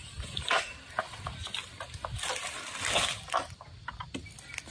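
Sharp woody cracks and knocks, the loudest about three-quarters of a second in, with a stretch of rustling around the middle, as an oil palm harvesting pole sickle cuts at palm fronds and stalks.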